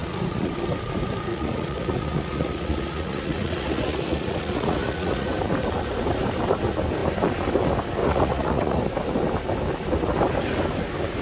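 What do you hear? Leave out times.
Motorcycle engine running steadily while riding along a road, with wind buffeting the microphone and tyre noise.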